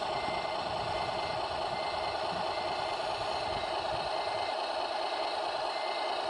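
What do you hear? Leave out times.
RC model Liebherr mobile crane at work: a steady engine-like drone with an evenly repeating warning beep.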